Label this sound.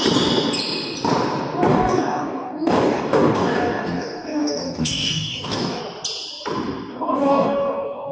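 handball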